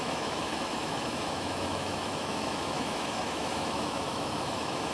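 A MAP-gas Bernzomatic hand torch burning with a steady rushing hiss as its flame heats a shrink-fit tool holder, expanding the bore so the carbide ball end mill can be pushed in.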